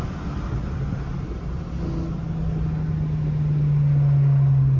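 Ford Focus engine and road noise heard from inside the cabin while driving: a low rumble that settles into a steady drone about two seconds in and grows louder in the second half.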